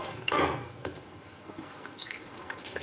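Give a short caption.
Water splashing and a metal pot clinking as coiled liver sausage is lifted out of its hot cooking water and laid into a pot of cold water in a sink.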